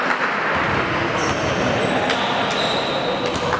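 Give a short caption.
Basketball bouncing on a hardwood court, with scattered thuds and a few brief high sneaker squeaks, over the steady noise of a sports hall.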